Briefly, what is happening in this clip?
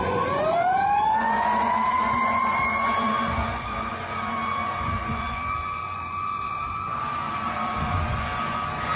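Fire apparatus siren on Middlesex County hazmat truck HM-5.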